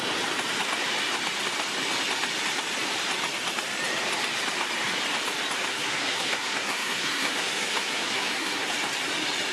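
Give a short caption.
Diesel-hauled passenger train passing close at speed, its wheels clattering in rapid, evenly repeating clicks over the rail joints.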